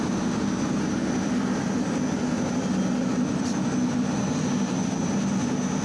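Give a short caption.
Compact blown film extrusion plant running: a steady mechanical hum with a thin, constant high whine above it.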